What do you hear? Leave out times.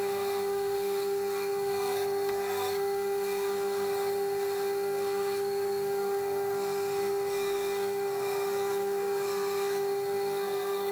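Mac Afric bench grinder running in sped-up footage, its motor heard as one steady high-pitched hum.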